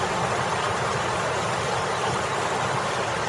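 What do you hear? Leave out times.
Water pouring over a boulder fountain, a steady splashing rush, mixed with vehicle engines idling in traffic.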